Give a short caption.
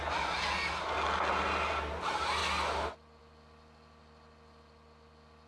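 Komatsu 911 forest harvester working: its diesel engine runs loud and steady.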